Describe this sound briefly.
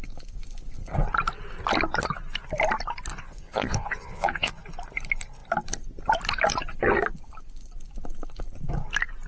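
Underwater sound of a diver's gear being handled: many irregular sharp clicks and knocks over gurgling water movement.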